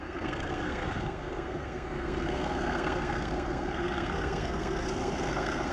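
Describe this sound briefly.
Class 37 diesel-electric locomotive, with its English Electric V12 engine, passing close under power at the head of a freight train.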